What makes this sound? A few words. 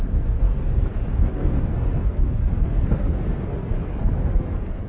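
volcanic eruption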